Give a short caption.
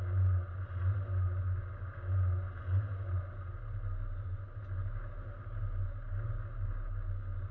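Race car engine idling steadily in neutral, a low, slightly lumpy drone heard from inside the cabin, with a few brief knocks.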